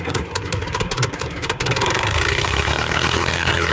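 A piston aircraft engine firing unevenly with rapid pops, then catching about two seconds in and running steadily.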